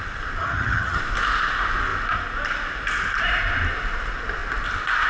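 Echoing rink noise of a hockey game in play: a steady hiss of skating and distant play in a large hall, with a few faint sharp clicks of sticks and puck and a brief louder burst near the end.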